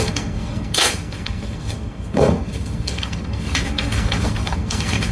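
Packaged metal spoon lures being handled and set down on a table: a run of small clicks and clacks, with a sharp rustle about a second in and a louder knock a little before the middle.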